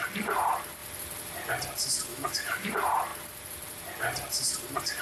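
A short voice-recorder snippet played back on a loop, repeating about every two and a half seconds: a faint, unintelligible voice-like sound followed by a sharp hiss. It is the recording that the investigators take for a spirit voice (EVP).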